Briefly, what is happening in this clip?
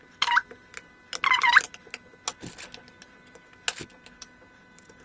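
Light clicks and taps of biscuits being laid into a metal loaf pan and pressed into a chocolate layer.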